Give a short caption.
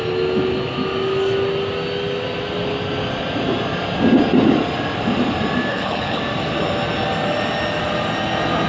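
Keikyu 1500-series electric train with a Mitsubishi VVVF inverter running, heard from inside the car: the inverter and traction-motor whine rises slowly in pitch as the train picks up speed, over steady wheel and rail noise. Several wheel clacks over rail joints.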